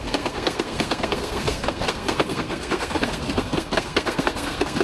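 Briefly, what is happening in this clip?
Dolonchapa Express passenger coaches rolling past at close range, wheels clattering over the rail joints.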